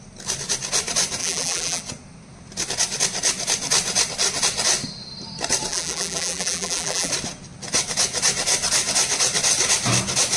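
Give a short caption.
Raw carrots being grated on a stainless-steel box grater.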